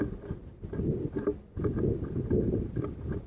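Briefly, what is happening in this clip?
Low, uneven rumble that rises and falls in gusts, with a few sharp taps of a house sparrow pecking at seed on the wooden feeder tray.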